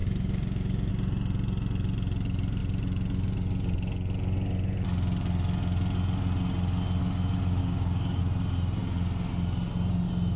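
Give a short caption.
Castlegarden XT190HD lawn tractor's engine running steadily while mowing, its note shifting slightly a couple of times.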